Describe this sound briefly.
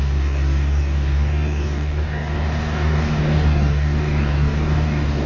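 Four-wheel-drive vehicle's engine running steadily at low speed over a rough grassy track.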